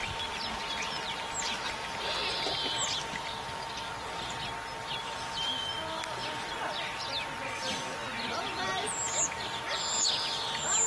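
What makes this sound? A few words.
horse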